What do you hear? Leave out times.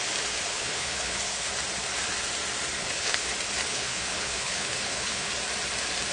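Pot of cabbage, carrot and shimeji mushrooms cooking on the stove.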